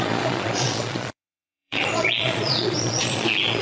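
Birds chirping in short, rising, repeated notes, with a brief drop to dead silence about one and a half seconds in.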